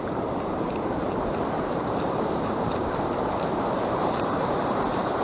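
Steady rush of ocean surf washing on a beach, with wind on the microphone, and a few faint ticks over it.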